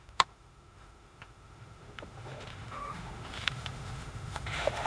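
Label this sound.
knocking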